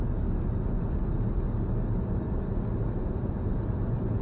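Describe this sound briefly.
Steady road noise inside a moving car's cabin: the low rumble of the engine and tyres at an even speed, with a faint steady high whine over it.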